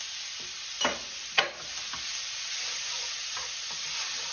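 Diced andouille sausage going into a frying pan of sautéing onions and bell peppers, the pan sizzling steadily while a wooden spoon stirs. Two sharper knocks come about a second and one and a half seconds in, the second the loudest, then a few lighter taps as the stirring goes on.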